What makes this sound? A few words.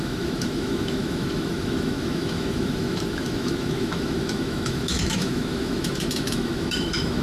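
ladle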